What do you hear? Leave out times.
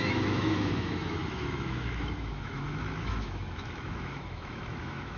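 A Mahindra 4x4's engine revving up and driving off.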